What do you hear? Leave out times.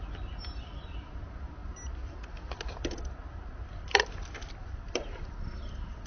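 A few sharp clicks and light rattles from a clamp meter and its test leads being handled.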